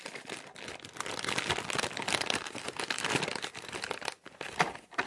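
Shiny plastic crisp bag crinkling as it is handled, a dense irregular run of crackles.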